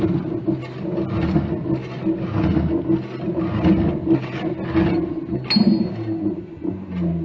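Steel-cutting saw running: a steady motor hum under a rhythmic rasp of the blade through steel, about two strokes a second, with a sharp metallic ping about five and a half seconds in.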